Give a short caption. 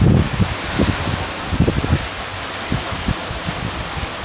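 Outdoor ambience of wind gusting on the microphone over a steady hiss, with indistinct voices in the background.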